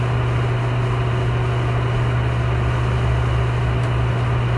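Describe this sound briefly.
A steady low hum and hiss, with a few soft thumps of feet stepping on a carpeted floor during a karate kata.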